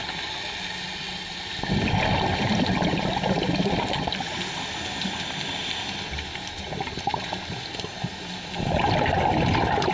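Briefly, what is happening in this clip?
Underwater scuba breathing.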